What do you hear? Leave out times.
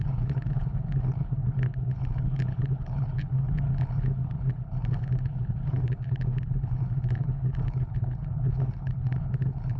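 Loud, steady wind noise on the microphone of an action camera riding on a bicycle, mixed with tyre noise on the tarmac and frequent small rattles and clicks.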